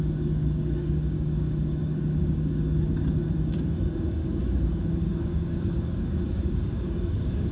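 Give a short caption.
Cabin noise of a Boeing 737-700 taxiing, its CFM56-7B engines running at low taxi power.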